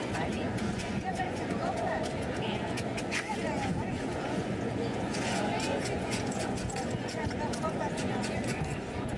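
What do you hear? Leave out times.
Ice being carved from a large block, the tool cutting and chipping with many short cracks and scrapes, over steady crowd chatter.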